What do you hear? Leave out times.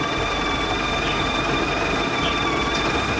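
Built-in conical burr grinder of a Sage Barista Express espresso machine grinding coffee beans into the portafilter: a loud, steady motor whine.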